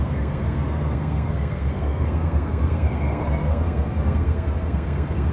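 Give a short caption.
Heavy diesel equipment working.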